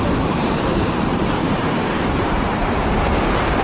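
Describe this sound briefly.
Small sea waves breaking and washing up on a sandy beach.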